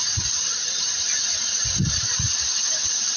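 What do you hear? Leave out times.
A pressure cooker of dal hisses steadily and loudly with a high, whistling steam jet from its vent as it lets off pressure after cooking.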